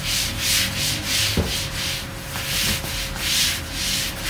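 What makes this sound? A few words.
mop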